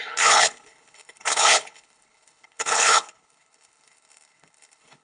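Flip-card clock mechanism of a DYN DS-4547 clock radio riffling rapidly as its time-set knob is turned by hand: three short rasps about a second apart, each a quick run of number cards flapping over.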